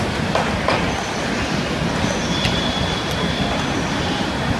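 Steady low rumble of distant traffic, with two sharp knocks about half a second in and a faint thin high tone in the middle.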